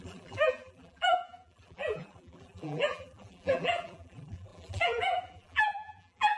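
A small dog, an Italian greyhound, barking in a run of about ten short, high yips, each rising then dropping in pitch, unevenly spaced.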